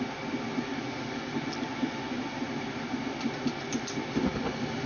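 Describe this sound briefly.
Draft inducer fan of a high-efficiency condensing gas furnace running with a steady hum through the pre-ignition purge while the hot surface igniter heats.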